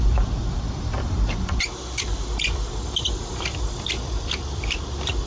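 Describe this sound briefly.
Metal clicks and rattles as a garden hose's brass coupling, with a coiled metal guard, is twisted onto an outdoor faucet.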